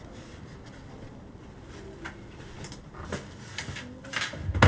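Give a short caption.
Door being shut.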